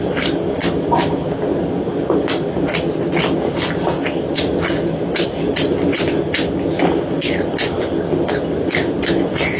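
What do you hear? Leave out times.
Close-miked chewing and mouth sounds of a person eating fried rice and chicken by hand.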